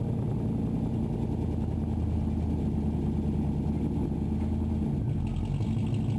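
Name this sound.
truck exhaust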